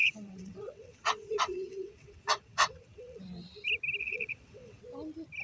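Goslings peeping in short rapid trills, three bursts in all, with soft low calls running underneath. Four sharp clicks fall in the middle and are the loudest sounds.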